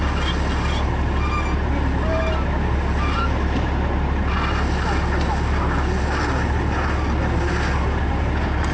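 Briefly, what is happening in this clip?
A steady low engine rumble, like a heavy vehicle idling, runs throughout.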